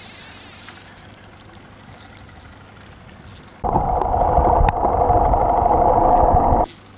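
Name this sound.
underwater noise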